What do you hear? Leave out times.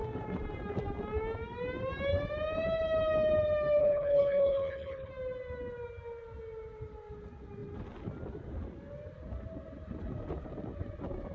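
Outdoor tornado warning siren wailing, sounding a tornado warning. Its pitch rises quickly.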